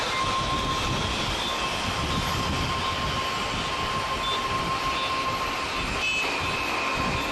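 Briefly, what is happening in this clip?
Turbofan engines of a Japan Airlines Boeing 777 on final approach.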